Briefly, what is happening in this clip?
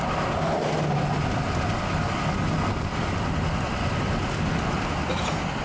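Steady rolling rumble and rush of movement alongside loaded coal hopper cars.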